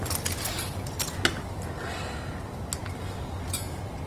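A few faint, scattered metallic clicks and rattles of an air-hose chuck being handled and fitted onto the Schrader valve stem of a motorcycle wheel, just before inflation.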